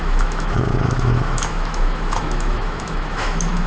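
Computer keyboard keys and mouse buttons clicking in scattered, irregular presses while Blender shortcuts are worked, with a brief low hum about a second in.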